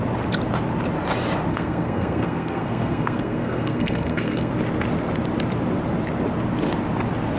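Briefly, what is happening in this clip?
A person eating fried rice: chewing, with frequent small clicks and scrapes of a spoon against the bowl, over a steady low hum.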